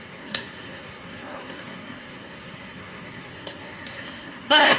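Ground beef sizzling steadily in a skillet while a spatula stirs it, with a few light clicks and scrapes. About four and a half seconds in, a louder clatter as a lid is set on the pan.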